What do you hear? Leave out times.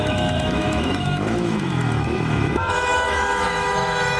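Celebratory car horns.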